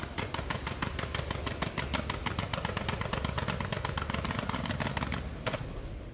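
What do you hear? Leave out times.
Aerial fireworks display.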